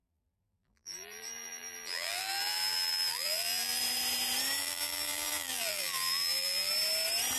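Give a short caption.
Power drill whining as its bit bores holes through a thin plastic soap box.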